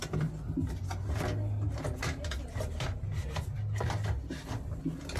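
Scattered clicks and knocks of a metal hand tool and hands working against the washing machine's metal cabinet and tub rim, with one louder knock about three and a half seconds in, over a low steady hum.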